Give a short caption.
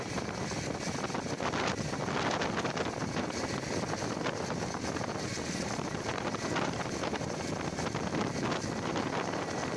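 Wind buffeting the microphone of a camera moving at road speed, over a steady rush of engine and road noise, with no change throughout.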